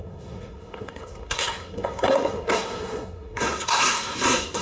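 Metal pressure cooker and its parts being handled: a few knocks and clicks, then from about three and a half seconds in a quick run of metallic clanks and rattles, some of them ringing.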